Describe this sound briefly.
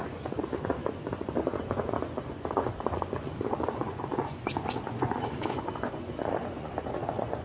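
Forest ambience.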